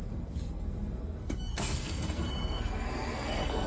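A train standing at the platform, its engine running with a low steady rumble. A sudden clatter comes about two seconds in, and after it a faint high beep sounds on and off.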